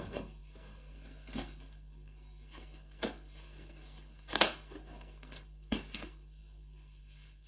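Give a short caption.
Cardboard model-kit boxes being handled, lifted out of a large outer box and set down: irregular knocks, scrapes and rustling of cardboard.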